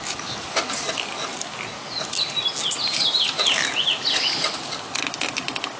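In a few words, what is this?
wiring connector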